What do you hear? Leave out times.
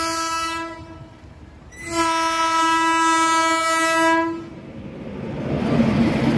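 Indian Railways electric locomotive horns.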